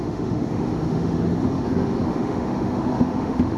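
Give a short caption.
Motorcycle engine of a motorodillo, a handmade rail trolley, running under way along the track.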